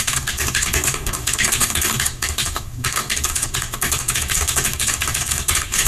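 Fast typing on a computer keyboard: a dense run of key clicks with a couple of short pauses midway, over a low steady hum.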